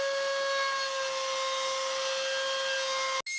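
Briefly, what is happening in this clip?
Woodworking power tools running and cutting wood in turn. It opens with a few sharp knocks.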